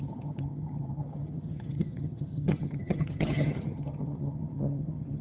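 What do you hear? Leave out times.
Steady high insect chirring, likely crickets, over a low background rumble, with a few sharp clicks or knocks.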